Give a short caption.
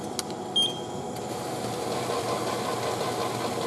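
JR ticket vending machine in use: coins dropped one by one into the coin slot with separate clicks.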